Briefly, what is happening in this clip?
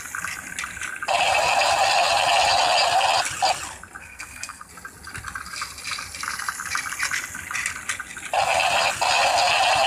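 Battery-powered Plarail toy train running laps on plastic track, its small motor and gears whirring and the wheels rattling over the track joints.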